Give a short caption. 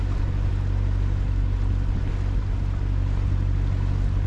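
Boat taxi's engine running steadily, heard from on board as a constant low drone.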